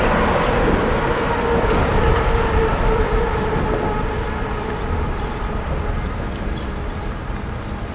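Road vehicle rumble with a faint steady whine, slowly fading away as the vehicle passes.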